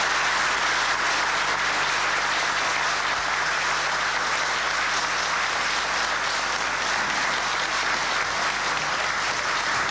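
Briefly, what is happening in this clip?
Long, steady applause from an audience, many people clapping at once.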